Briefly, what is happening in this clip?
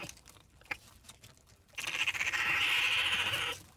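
Raccoon calling.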